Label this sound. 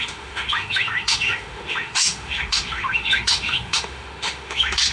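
budgerigar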